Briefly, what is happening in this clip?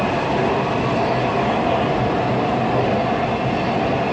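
Breda A650 subway car running through a tunnel, heard from inside the car: a steady rumble of wheels on rail with a steady tone running underneath.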